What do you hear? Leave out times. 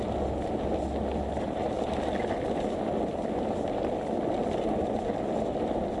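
Steady wind rumble buffeting the microphone of a camera riding along on a moving bicycle: a dense, low noise throughout.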